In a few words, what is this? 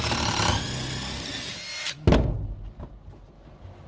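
hammer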